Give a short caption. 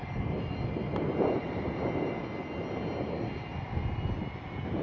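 Fokker 70 jet's two Rolls-Royce Tay turbofans whining at taxi power.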